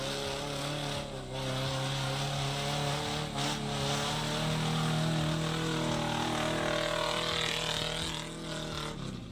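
Small 4x4 off-roader's engine working under load as it drives along a muddy trail, revs climbing in the middle and easing off near the end.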